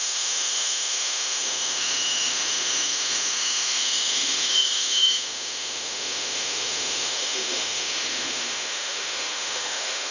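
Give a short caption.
Hand-turned clamp knobs and parts clicking, knocking and rubbing on a plywood sled.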